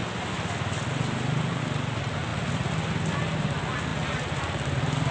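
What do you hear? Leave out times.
Steady crackling hiss of beef sausages and skewers grilling over charcoal, over a low steady hum and background market voices.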